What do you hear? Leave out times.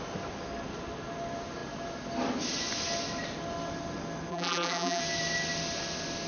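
Tobu 8000 series electric train drawing to a stop alongside the platform.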